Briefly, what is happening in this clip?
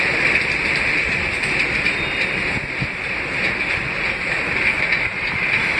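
R160A subway train running along elevated track into the station.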